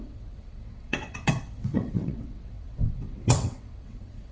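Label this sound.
portafilter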